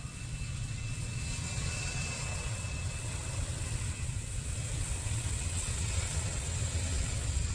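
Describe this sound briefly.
Airbus A320's twin jet engines at high power as the airliner rolls past on its take-off run.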